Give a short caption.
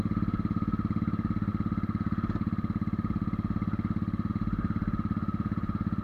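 Motorcycle engine running steadily under load while climbing a mountain road.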